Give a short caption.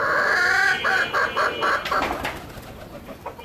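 Animal calls in bouts of quick chattering pulses.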